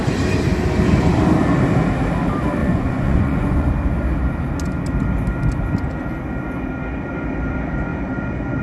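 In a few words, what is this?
train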